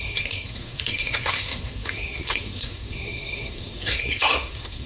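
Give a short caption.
Plastic toy vehicles being handled: scattered sharp clicks and knocks of plastic parts.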